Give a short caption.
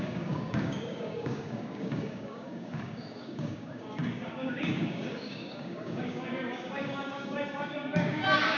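Basketball bouncing on a hardwood gym floor during play, with indistinct calls from players and spectators echoing in the large hall.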